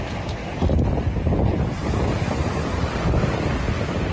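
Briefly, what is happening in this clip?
Sea waves breaking and washing up a shingle beach, with gusty wind buffeting the microphone.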